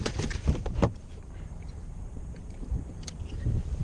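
A quick run of knocks and thumps on a plastic kayak as a netted fluke is brought aboard and handled, lasting about the first second. Then a low, even noise of wind and water, with a couple of single clicks near the end.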